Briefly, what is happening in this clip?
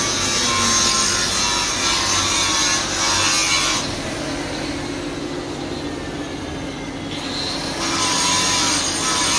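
Blacksmith's forge work on a bolo blade: repeated metal strokes over a steady hum.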